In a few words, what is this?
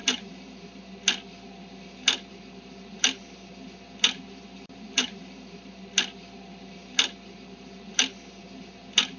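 clock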